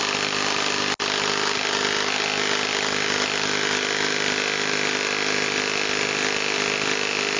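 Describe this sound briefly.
Milwaukee 2962-20 half-inch impact wrench hammering continuously as it drives an 8-inch by 5/8-inch lag screw into a wooden log round, with four very short breaks in the run.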